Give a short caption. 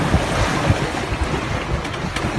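Steady rush of wind and sea waves around a boat, with wind buffeting the microphone.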